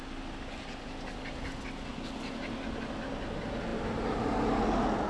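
Vehicle noise on the road: a steady low engine hum, then a passing vehicle that swells to its loudest about four and a half seconds in and starts to fade.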